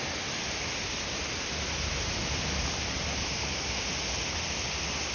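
Steady rushing of a waterfall running high with snowmelt, an even hiss of falling water.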